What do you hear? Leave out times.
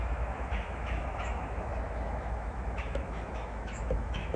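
Near-quiet woodland ambience: a low steady rumble and hiss, with a handful of faint, short ticks and chirps scattered through.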